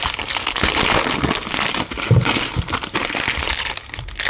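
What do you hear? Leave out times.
Foil trading-card pack wrappers crinkling and rustling in irregular bursts as packs are torn open and handled.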